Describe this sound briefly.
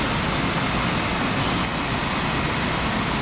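Steady noise of a Long Island Rail Road electric train standing at an underground platform: a constant hum and rush from its running equipment, with a faint steady whine over it.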